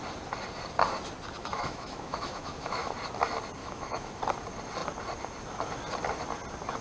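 A walker's footsteps scuffing along a paved woodland path, a soft scrape roughly every half second to a second. A faint steady high whine runs underneath.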